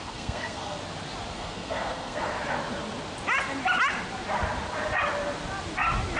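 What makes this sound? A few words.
dog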